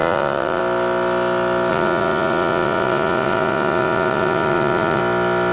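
Rancilio Silvia Pro X espresso machine's vibratory pump running steadily during an espresso extraction, giving an even, buzzing hum.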